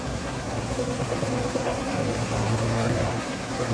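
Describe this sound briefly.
1954 Chevrolet 3100 half-ton pickup's inline six-cylinder engine running as the truck drives past at low speed, getting louder as it comes closer.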